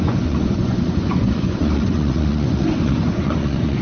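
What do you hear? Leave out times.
A small engine running steadily on a concrete-pour site, low-pitched and even, with faint scrapes and knocks of hand tools working the wet concrete.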